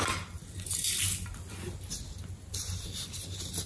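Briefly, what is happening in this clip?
Hands handling and opening small plastic character-shaped cases filled with sequins and beads, giving irregular clicks, knocks and rustles.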